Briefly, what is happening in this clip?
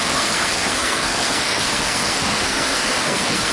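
Fireworks going off at close range.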